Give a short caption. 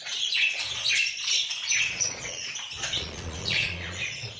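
A flock of budgerigars chattering: many rapid, overlapping chirps and warbles from many birds at once, without a pause.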